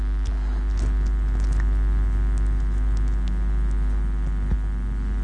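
Steady electrical mains hum with a buzzy ladder of even overtones, under soft, uneven scuffs of a duster being wiped across a whiteboard.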